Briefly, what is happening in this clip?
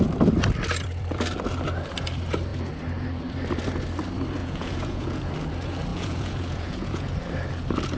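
Trek Marlin 5 mountain bike ridden fast over a leaf-covered dirt trail: tyres rolling over leaves and dirt.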